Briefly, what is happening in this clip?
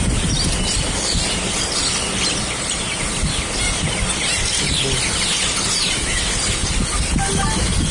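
Wild birds chirping and calling in forest, many short calls throughout, over a steady high hiss, with occasional low rumbles.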